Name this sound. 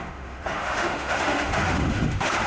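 corrugated metal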